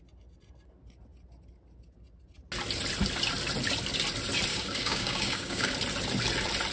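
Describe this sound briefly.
A cucumber being rubbed with coarse salt in a stainless steel sink.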